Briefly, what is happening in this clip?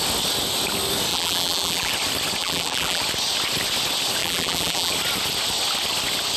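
Steady outdoor ambience from a beach video clip playing back, a constant even hiss strongest in the high range, with no distinct events.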